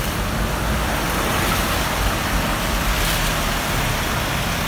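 Steady road traffic on a wet street: cars passing with tyres hissing over the wet surface and a low engine rumble underneath.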